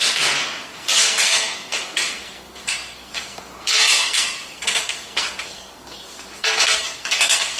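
A stack of welded 4130 chromoly steel-tube seat frames clanking and rattling against each other as they are lifted and carried, in several bouts of metallic clatter with the tubes ringing.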